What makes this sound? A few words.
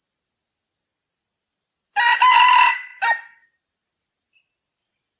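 junglefowl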